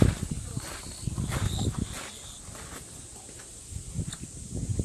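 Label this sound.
footsteps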